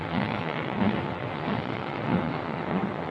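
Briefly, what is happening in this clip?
LMS Black 5 4-6-0 steam locomotive pulling away with its train.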